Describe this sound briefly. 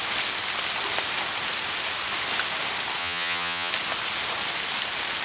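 A steady, faint hiss with a few sharp single clicks.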